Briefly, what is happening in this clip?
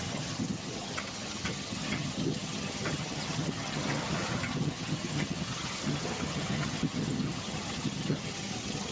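Whole shrimp sizzling in hot oil on a large flat pan, a steady frying sizzle, with a metal spatula scraping and clicking against the pan now and then as they are stirred.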